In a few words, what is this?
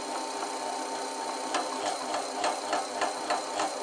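lathe grinder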